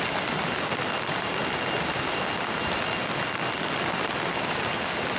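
Steady rushing water noise with scattered faint ticks.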